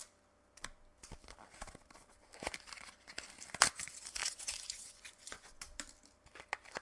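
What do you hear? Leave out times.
A wrapper crinkling and being torn, with many irregular sharp clicks and snaps.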